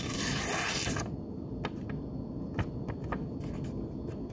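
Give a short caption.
S35VN steel edge of a Toor Merchant tanto folding knife slicing through a paper sticky note, as a sharpness test on the flat section of the tanto edge. There are two rasping passes of blade through paper.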